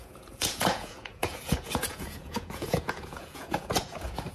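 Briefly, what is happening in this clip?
A cardboard charger box being opened by hand: irregular sharp clicks, creases and short scrapes as the paperboard flaps are folded back and the inner tray is slid out.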